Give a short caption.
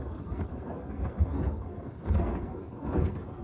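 Beko WDR7543121S washing machine's drum turning during the wash, tumbling wet, sudsy laundry through water with uneven sloshing and soft thuds.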